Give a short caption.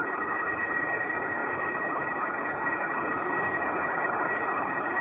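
Fire engine's two-tone siren alternating between a high and a low note, growing louder as it approaches. Its pitch drops as it passes.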